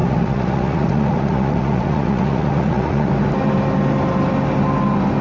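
Combine harvester's diesel engine idling steadily, a constant low hum.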